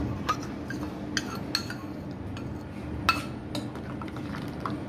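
A metal spoon clinking against the sides of a stainless steel saucepan as a thin liquid is stirred: irregular light clinks, the loudest about three seconds in.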